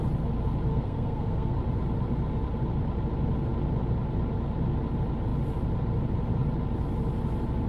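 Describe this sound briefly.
A MAN Lions City city bus's diesel engine idling steadily while the bus stands at a stop, with an even hum that holds the same pitch throughout.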